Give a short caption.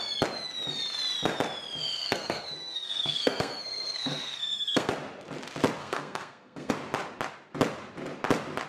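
Gemstone Fireworks 'Obsessed' 225-shot compound firework cake firing.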